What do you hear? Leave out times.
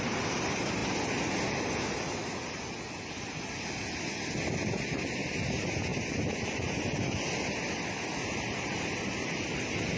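Ocean surf washing onto a sandy beach: a steady rush of broken waves.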